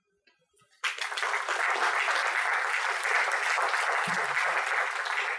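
Audience applauding: after about a second of near silence the clapping starts all at once and keeps up steadily and densely.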